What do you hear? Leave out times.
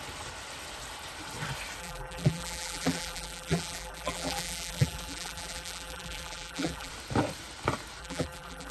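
Egg curry (dim bhuna) gravy simmering in a pan: a steady sizzle with irregular bubble pops, about a dozen of them.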